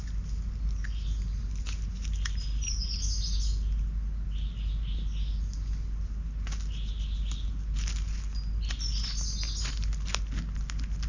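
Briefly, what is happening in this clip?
Small forest birds calling.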